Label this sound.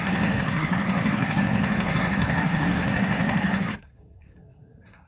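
diesel engine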